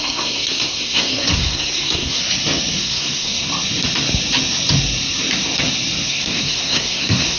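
Hand-knotting a pile carpet on an upright loom: irregular light clicks and ticks, about two a second, as the knotting tool and yarn work against the taut warp threads, with a few soft thumps over a steady hiss.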